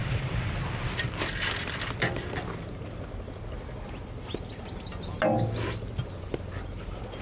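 Metal paddle working biryani rice in a large cooking pot: soft scraping and light knocks, then one sharp metal clang that rings briefly a little past halfway.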